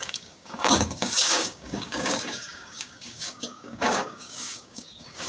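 Hands handling thin leather and a piece of board on a cutting mat: one sharp tap about half a second in, then soft rustles and light brushes as the materials are laid down and smoothed.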